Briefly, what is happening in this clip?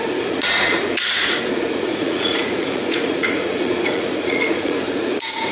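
Blacksmith's hand hammer striking a hot axe head on the anvil.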